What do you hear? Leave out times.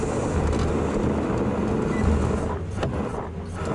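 Tow truck engine running steadily.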